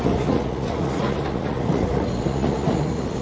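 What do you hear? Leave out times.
Interior running sound of a KiHa 40 diesel railcar: its N-DMF13HZI diesel engine drones steadily under way.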